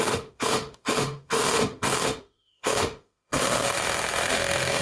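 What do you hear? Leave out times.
Cordless drill driving a screw into pine: the trigger is pulsed in about eleven short bursts.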